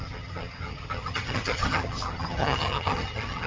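Yellow Labrador retriever panting steadily with its mouth open, over a low steady rumble.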